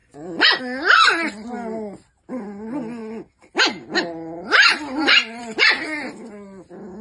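Two small dogs, a Shiba Inu puppy and a fluffy white dog, play-fighting, yapping with about six sharp high barks between drawn-out whiny growling calls.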